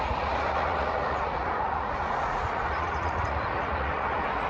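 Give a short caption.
Road traffic on the main road below: a steady tyre hiss from passing vehicles that eases slightly, with wind rumbling on the microphone.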